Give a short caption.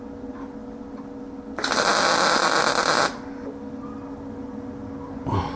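Wire-feed welder striking an arc and laying a tack weld on a steel patch panel.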